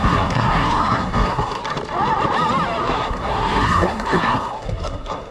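Sur-Ron electric dirt bike's motor whining, its pitch rising and falling with the throttle, over a low rumble of tyres and wind.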